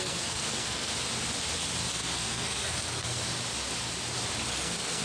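Steady hiss of heavy rain falling.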